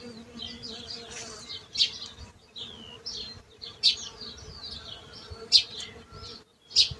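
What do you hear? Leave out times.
Bees buzzing faintly while they work the raspberry blossom.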